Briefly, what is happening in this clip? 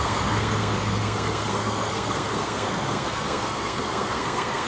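A small stream rushing over a low concrete weir.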